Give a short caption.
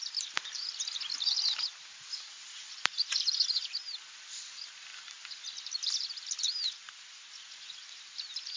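Greater short-toed lark singing.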